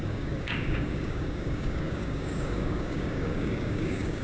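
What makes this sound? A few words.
snooker balls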